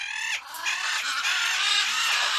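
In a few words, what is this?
macaw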